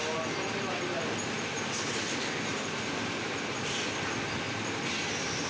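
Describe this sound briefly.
Steady rumbling background noise of a busy shop with indistinct voices, broken by a few short knocks.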